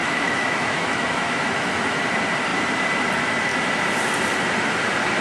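Steady cabin noise inside a double-decker bus's upper saloon: an even hiss with a thin, steady high whine running through it.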